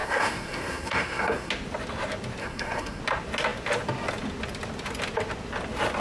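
Light clicks, taps and rustling from hands handling small parts and a cable on the opened console, with the sharpest click about a second in.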